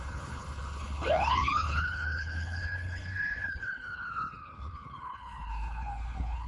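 Fire truck siren winding up sharply about a second in, then falling slowly in pitch, and winding up again near the end, over the low rumble of the truck's engine.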